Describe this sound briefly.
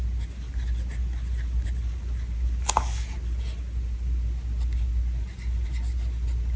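TWSBI ECO fountain pen writing by hand on thin planner paper.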